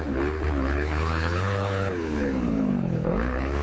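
Kawasaki H2 sportbike engine revving under a rider's throttle, its pitch wavering and climbing, dropping off for about a second from around two seconds in, then rising again near the end, over a steady low rumble.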